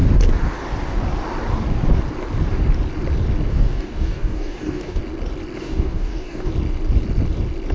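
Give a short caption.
Wind buffeting the microphone of a camera mounted on a moving bike, a gusty low rumble that swells louder a few times, with road noise underneath.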